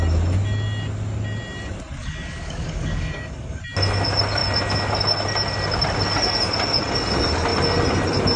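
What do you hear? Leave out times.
Heavy earthmoving machinery, a bulldozer and dump truck, with diesel engines running steadily and a high continuous squeal over the low drone.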